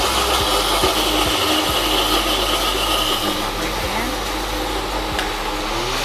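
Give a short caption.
Countertop blender running as it purees orange juice, papaya and carrot.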